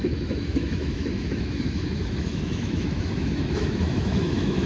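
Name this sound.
train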